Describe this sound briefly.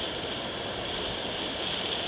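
Heavy rain on a moving car, heard from inside the cabin, mixed with the tyres running on the wet road.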